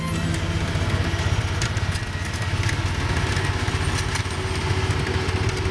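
Kubota tractor's diesel engine running steadily as it pulls a broadcast spreader throwing chicken litter, with a few sharp clicks.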